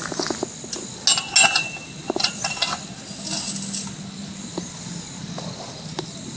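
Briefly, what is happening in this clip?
A galvanized steel pipe knocking and clinking against a metal bracket on a concrete fence post as it is fitted: a few sharp metallic knocks.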